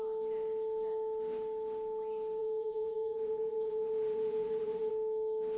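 One long, steady, pure-sounding note held unbroken in a chamber-ensemble piece, with a faint tone an octave above it and only soft scattered sounds beneath.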